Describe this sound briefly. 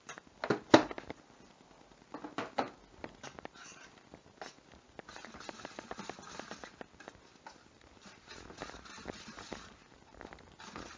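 Metal spoon clinking against a stainless steel tray and scraping through sugar and roasted soybean flour as the two are stirred together, in several spells of scraping.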